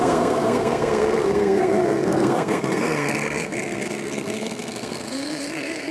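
Long-tail racing boat engine running, its revs wavering quickly up and down, with a climb in pitch about four and a half seconds in.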